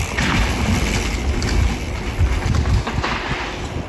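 Mountain bike rolling over a dirt jump trail, its tyres on packed dirt with a few knocks from landings, fading as it moves away, with wind rumbling on the microphone.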